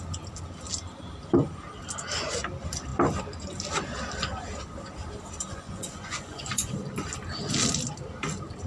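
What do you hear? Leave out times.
Rice and curry being mixed and eaten by hand from a plate.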